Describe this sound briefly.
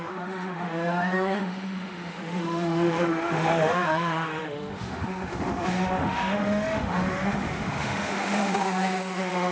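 Several racing kart engines running hard on track, their pitch climbing repeatedly as they accelerate and overlapping as the pack goes by, over a steady low engine hum.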